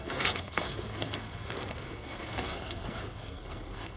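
A plastic trash bag rustling and crinkling as gloved hands rummage through the items inside, with a couple of light knocks of objects shifting near the start.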